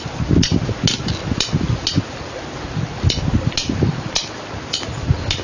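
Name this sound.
fire striker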